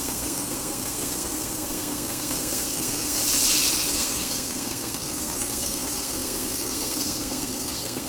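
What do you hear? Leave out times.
Water at a near boil in a titanium cup over a homemade Super Cat alcohol stove burning denatured alcohol.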